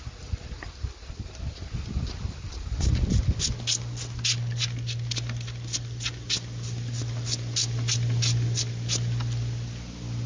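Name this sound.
spray bottle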